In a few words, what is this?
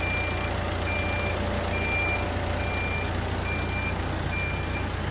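reversing alarm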